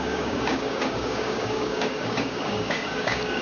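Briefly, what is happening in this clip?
TRA E1000 push-pull Tze-Chiang electric train pulling into a station platform: a steady rolling rumble with wheels clicking over rail joints.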